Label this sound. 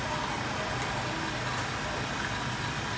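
machine hum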